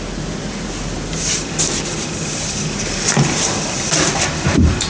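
Paper record sleeves rubbing and sliding as vinyl singles are handled and swapped: a series of short scraping rustles starting after about a second and a half, with a couple of soft thumps near the end.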